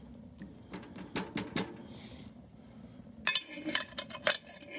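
A spatula stirring and knocking in a cast-iron Dutch oven of stew. Then, from about three and a half seconds in, several loud, ringing metallic clanks as the heavy cast-iron lid is set back on the pot.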